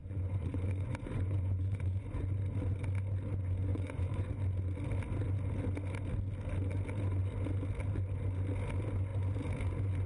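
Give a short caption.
Steady, loud low rumble of wind and road vibration picked up by a bicycle's seat-post-mounted GoPro Hero 2 while riding along a paved path.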